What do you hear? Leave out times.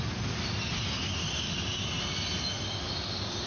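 A train running past close by, a steady loud rumble of wheels on rail.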